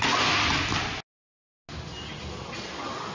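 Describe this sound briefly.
Skateboard wheels rolling on smooth concrete.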